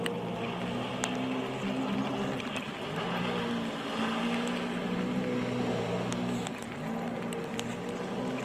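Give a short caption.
Sea-Doo Spark personal watercraft's three-cylinder Rotax engine running at speed on open water, its pitch wavering up and down as the rider changes throttle.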